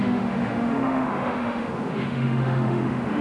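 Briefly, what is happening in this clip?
NASCAR Winston Cup stock cars' V8 engines passing one after another at caution pace, each engine's pitch falling as it goes by, the sound swelling and fading as groups of cars pass.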